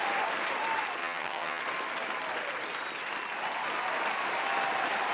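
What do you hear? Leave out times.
A large crowd applauding steadily, with voices calling out over the clapping.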